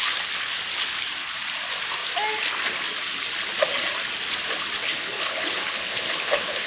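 Water splashing and sloshing as hands scoop and splash in a shallow stream, over the steady sound of running water. A few short chirping sounds come through about two and a half, three and a half and six and a half seconds in.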